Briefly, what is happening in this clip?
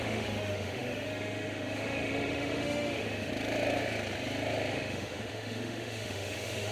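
Yamaha Grizzly 450 ATV's single-cylinder engine running on a dirt trail under changing throttle, its pitch stepping up and down.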